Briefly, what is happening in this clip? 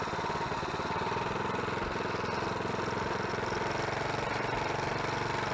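Coleman mini bike's small single-cylinder four-stroke engine running loud and steady as the bike cruises along, a rapid, even exhaust beat with no let-up.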